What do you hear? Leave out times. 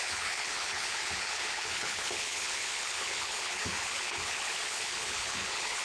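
Mallow leaves frying in olive oil with onion and peppers, sizzling with a steady hiss while a wooden spatula stirs them in a granite-coated pan, with a few soft knocks and scrapes of the spatula.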